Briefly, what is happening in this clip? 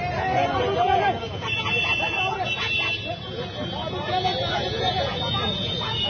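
A crowd of people shouting and talking over one another, with street traffic behind them.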